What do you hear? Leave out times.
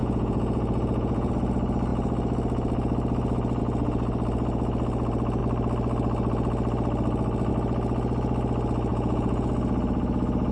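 Small tractor's engine running steadily while it pulls a subsoiler through the soil.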